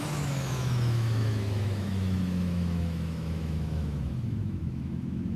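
A car engine revved hard, peaking right at the start. A high whine and the engine note then fall away over the next few seconds as the revs drop back to a steady idle.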